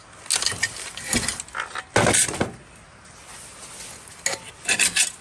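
Irregular clicks and knocks of a Jonsered 920 chainsaw body and its loose parts being handled and set down, loudest about two seconds in, with a short cluster of clicks near the end.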